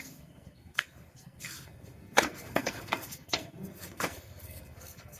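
A German shepherd nosing and pawing at a small box on concrete gives irregular sharp knocks and scrapes. A few are scattered early on, then a busy run starts about halfway, with the loudest knock at its start.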